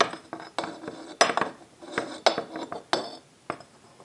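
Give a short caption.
A mini engine's crankshaft clinking and knocking against its metal crankcase as it is fitted into the block and turned by hand.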